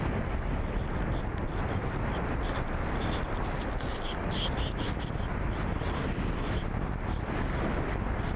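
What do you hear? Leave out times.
Steady rush of wind over the microphone of a camera riding on a radio-controlled slope-soaring glider in flight.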